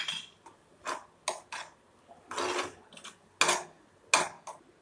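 Metal spoon scraping and knocking against a non-stick frying pan while stirring onion-tomato masala: about seven separate strokes, the longest scrape about two and a half seconds in.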